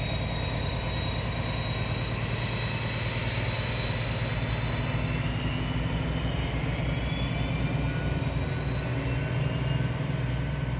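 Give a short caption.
Two DB class 218 diesel-hydraulic locomotives working together, pulling away with a train.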